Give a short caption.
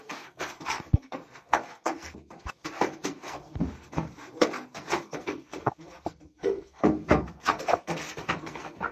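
Floor squeegee pushed in many short, quick strokes across wet, soapy ceramic tile, swishing and scraping water and foam along the floor.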